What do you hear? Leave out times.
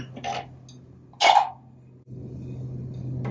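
A thin steel hand tool scraping and rubbing against wood in the loose arm joint of an antique wooden chair.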